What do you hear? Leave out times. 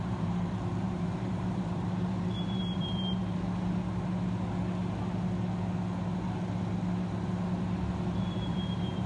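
Parked fire trucks' diesel engines running steadily, the engine note unchanging throughout.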